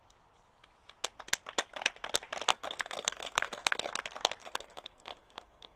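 A small group of people clapping, starting about half a second in, with the claps thinning out and stopping near the end.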